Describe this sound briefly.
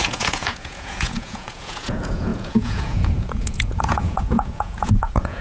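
Large illustrated book with glossy pages handled close to the microphone: the book being opened and its big pages turned, with several paper swishes and rustles.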